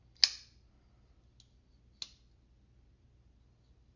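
Hinderer Eklipse folding knife being flicked open on freshly fitted phosphor-bronze Skiff bearings: the blade snaps out and locks with one sharp, loud click about half a second in. A lighter click follows about two seconds in.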